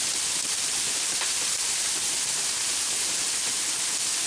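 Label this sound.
rain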